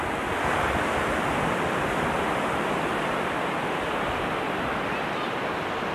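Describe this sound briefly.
Sea surf breaking offshore.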